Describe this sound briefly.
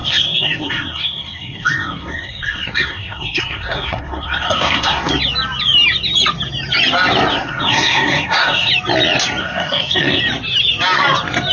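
A flock of chickens clucking steadily.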